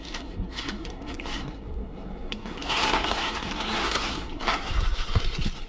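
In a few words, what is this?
paper bag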